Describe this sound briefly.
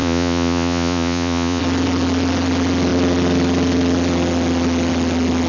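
Cessna 172 seaplane's piston engine and propeller droning steadily in flight, heard from inside the cabin.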